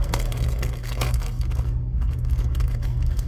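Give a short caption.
Clear plastic bag crinkling and crackling as it is pulled open by hand, with many small irregular crackles.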